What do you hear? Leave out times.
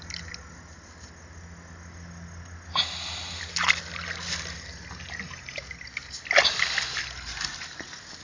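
Pond water dripping and splashing around a wet hand. Scattered small drips come first.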